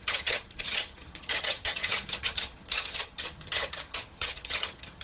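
3x3 Rubik's speedcube being turned fast by hand, a rapid irregular run of plastic clicks from its layer turns, as when the cube is scrambled for the next solve. The turning stops about four and a half seconds in.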